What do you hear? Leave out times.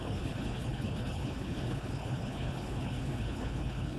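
Steady road noise inside a truck's cab driving on a rain-soaked highway: a constant engine hum under the hiss of tyres on the wet road.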